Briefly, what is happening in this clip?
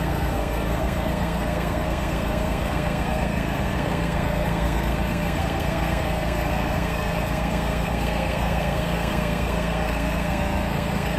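Portable bandsaw sawmill's engine running steadily under load while the band blade cuts through a white oak log.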